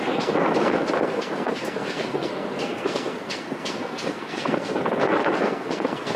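Outdoor lacrosse game sound: a steady rushing noise with distant voices of players and a scatter of sharp clacks, typical of sticks checking and hitting.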